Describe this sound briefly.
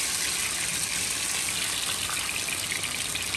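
Oil sizzling in a hot frying pan around cherry tomatoes.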